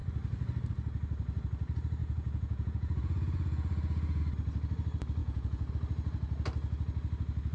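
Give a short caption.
Mahindra Mojo's 295 cc single-cylinder engine running steadily while the bike is ridden slowly, its exhaust pulsing fast and evenly.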